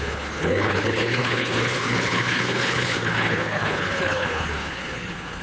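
Chevrolet Niva's four-cylinder petrol engine revving under load while the SUV is stuck in mud and being pushed out. The revs dip and climb again about half a second in, hold steady, then fall away near the end.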